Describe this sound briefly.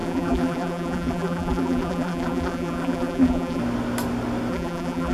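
A steady low mechanical hum, like a fan or appliance motor.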